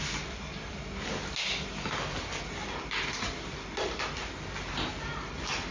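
A hand mixing and kneading chicken pieces in a yogurt marinade inside a plastic bucket: faint, short wet handling sounds and light knocks about once a second, the sharpest a little under one and a half seconds in.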